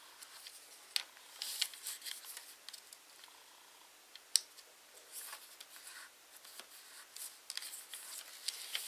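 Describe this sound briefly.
A sheet of paper being folded and creased by hand: irregular rustling and crinkling with scattered sharp little snaps as folds are pressed flat.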